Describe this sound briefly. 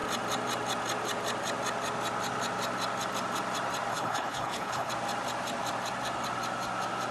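Kearney & Trecker milling machine running a carbide-insert face mill through a light 10-thousandths pass on a cast iron straight edge at about 246 RPM. It makes a steady running and cutting sound.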